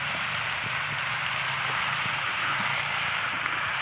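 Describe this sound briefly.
Wild mushrooms, shallots and garlic frying in hot oil in a wok, a steady sizzle as they are stirred with a spatula.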